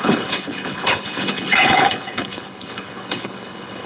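Glass bottles knocking and clinking as they are handed up and set on a shelf. There are several light knocks, and a louder ringing clink a little under two seconds in. A faint steady hum runs underneath.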